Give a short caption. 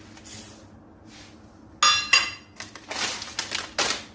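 A plastic bag of rolled oats crinkling and rustling as the oats are poured into a small saucepan.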